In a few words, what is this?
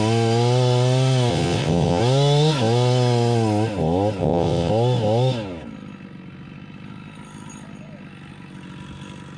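chainsaw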